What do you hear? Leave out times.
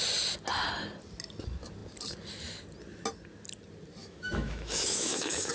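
Eating spicy soupy Maggi instant noodles: several loud slurps of noodles and broth, wet chewing, and a metal spoon and fork clicking against a ceramic bowl.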